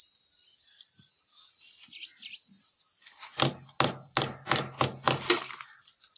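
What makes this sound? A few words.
hammer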